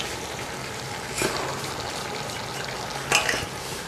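Beef with onions, tomatoes, yogurt and spices frying in oil in a pot over a full flame, sizzling steadily as it is stirred. Two sharper scraping sounds come about one and a half and three and a half seconds in.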